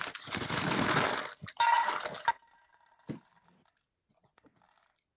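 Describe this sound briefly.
Small rocks poured from a paper bag into a tin can: a rushing rattle with the bag crinkling.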